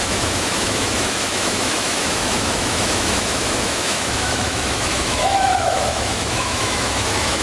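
Trümmelbach Falls, the glacier-fed waterfall plunging through a gorge inside the mountain: a steady, loud rush of falling water, echoing off the enclosing rock.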